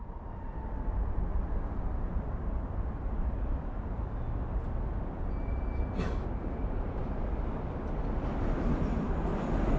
Railway Bridge, the train passing
recording made by Peter Cusack.
Prague, Czech Republic